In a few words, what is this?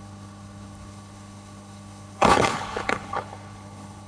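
firework rocket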